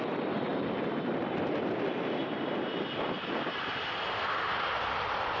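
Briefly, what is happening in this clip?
Boeing 777-300ER's GE90 jet engines running at low power through a close landing, a steady rushing jet noise.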